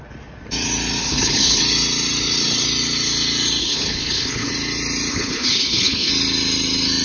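Gas-powered concrete cut-off saw running at high speed, coming in suddenly loud about half a second in and holding a steady, high-pitched engine whine.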